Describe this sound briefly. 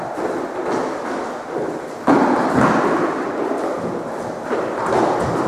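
Feet stamping and thudding on a wooden court floor during karate sparring, in quick, irregular steps.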